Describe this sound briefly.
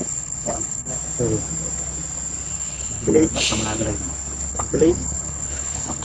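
Insects keep up a steady, high, even drone.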